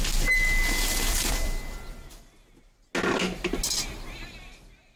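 Metal parts of a power weeder clinking and knocking as they are handled, one strike leaving a brief ringing tone. After a short dead silence comes a second burst of clinks that dies away.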